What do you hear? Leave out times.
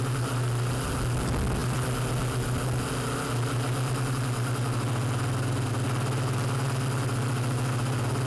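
Yuneec Q500 quadcopter's motors and propellers running in flight, a loud steady hum picked up close by the onboard camera.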